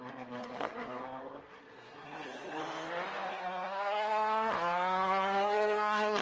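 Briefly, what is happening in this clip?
Rally cars at full throttle on a gravel stage, engines revving hard and shifting up through the gears, the pitch climbing and dropping back at each change.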